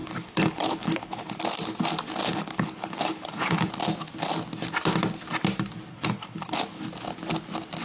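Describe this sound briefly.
MF8 Gigaminx plastic puzzle layers being turned by hand.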